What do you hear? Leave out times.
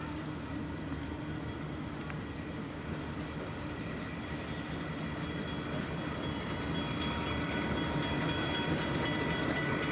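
Diesel locomotive and passenger train approaching and rolling slowly past at close range.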